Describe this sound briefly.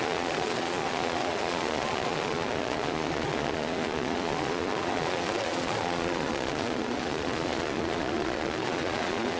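A field of IMCA Dirt Modified race cars with V8 engines running at racing speed on a dirt oval. The engine noise is steady and dense, its pitch wavering up and down as the cars go through the turns.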